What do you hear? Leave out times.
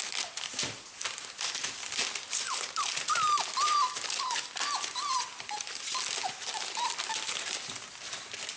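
Four-week-old whippet puppies whining in clusters of short, high cries, hungry while their mother eats just out of reach. Between the cries, newspaper rustles and crinkles under their paws as they scramble against the plywood wall.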